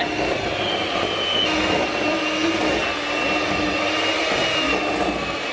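Electric hand whisk running steadily, its beaters creaming butter and sugar in a bowl: a continuous motor whine with a high, steady tone.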